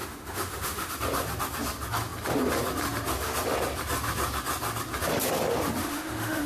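Coconut flesh being scraped by hand on a metal coconut grater: quick, repeated rasping strokes, with one louder stretch about five and a half seconds in.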